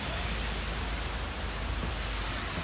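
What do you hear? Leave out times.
Heavy downpour: a steady loud hiss of rain pouring onto a flooded street.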